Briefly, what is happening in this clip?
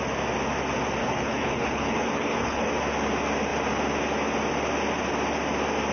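Light aircraft's piston engine and propeller running steadily, with air rushing past, heard inside the cockpit.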